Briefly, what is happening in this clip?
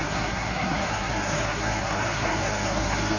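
Diesel engine of a tracked rice combine harvester running steadily as the machine drives, with a thin high whine that wavers slightly in pitch over the engine's drone.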